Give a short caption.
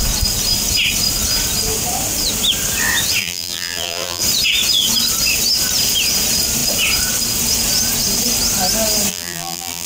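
Several birds chirping outdoors, with many short, quick chirps overlapping throughout and a thin, steady high trill that stops and restarts a few times.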